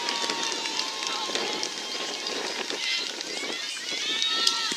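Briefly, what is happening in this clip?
Players and onlookers calling and shouting across an open football oval, many overlapping voices.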